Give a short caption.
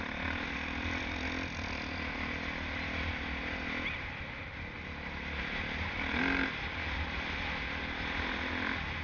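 Motocross bike engine running and revving as the bike is ridden along a dirt trail, its pitch rising and falling with the throttle.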